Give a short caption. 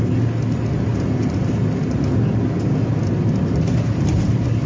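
Steady low rumble of road and engine noise inside the cabin of a car cruising on a highway.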